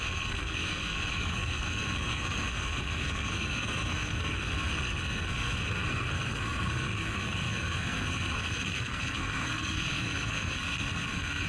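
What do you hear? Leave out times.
Motorcycle.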